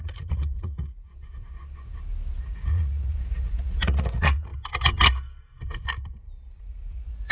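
Suppressed CMMG Guard .45 ACP carbine being fired and handled, heard from a camera mounted on the rifle: a scatter of sharp cracks and clacks, several close together in the middle and the loudest near the end, over a low rumble.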